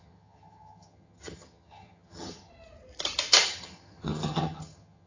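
Duct tape being worked off the roll and cut with scissors: a few light crackles, then two loud rasping rips about three and a half and four and a half seconds in.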